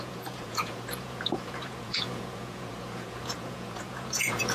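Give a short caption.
Close-miked chewing of a mouthful of fish, rice and broccoli: a scatter of soft wet smacks and clicks, with a few quieter pauses between bites.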